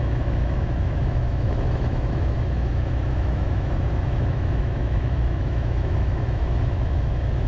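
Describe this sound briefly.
Yamaha motorcycle riding at a steady pace: the engine runs continuously under a heavy, deep rumble of wind and road noise on the bike-mounted camera's microphone.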